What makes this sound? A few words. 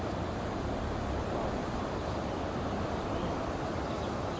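floodwater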